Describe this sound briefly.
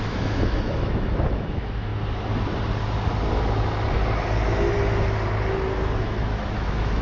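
Aprilia SXR 50 scooter's engine running while it is ridden at steady speed.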